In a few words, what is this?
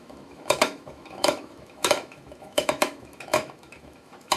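wire nut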